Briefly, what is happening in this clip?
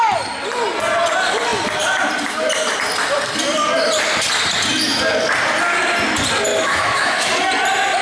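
Basketball game in a gym: the ball bouncing on the hardwood floor and sneakers squeaking, under a steady din of indistinct voices from players and spectators, echoing in the hall.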